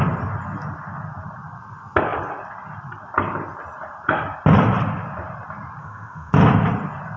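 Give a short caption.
Aerial firework shells bursting.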